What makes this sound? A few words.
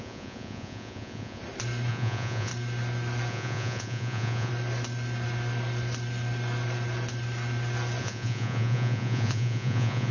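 Jacob's ladder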